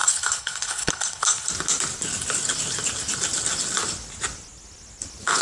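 A stick stirring thick paint in a plastic cup, tapping and scraping against the cup's sides in quick, irregular clicks. The clicking stops for about a second near the end, then one more click.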